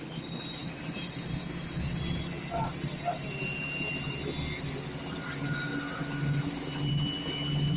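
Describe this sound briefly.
Inside a Scania L94UB single-deck bus under way: the rear-mounted diesel engine runs steadily.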